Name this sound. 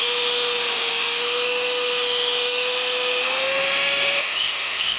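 angle grinder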